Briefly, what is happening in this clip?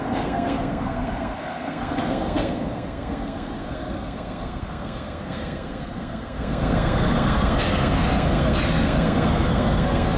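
New York City subway 1 train of R62A cars running along the station platform, a steady rumble of wheels on rail.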